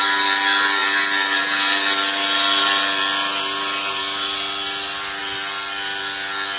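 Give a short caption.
Small electric motor of a radio-controlled boat running at a steady whine. It fades as the boat moves away.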